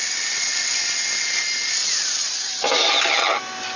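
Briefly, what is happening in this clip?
An angle grinder grinding a steel bar clamped in a vise.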